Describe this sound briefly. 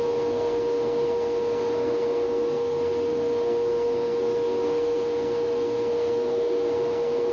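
Hydraulic wood-copying lathe and its dust extraction running steadily with no cut under way, a constant drone with a high hum.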